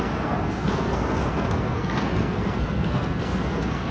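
Steady rushing noise of skating on a hockey rink's ice, picked up by an action camera that moves with a player, with a few faint sharp clicks on top.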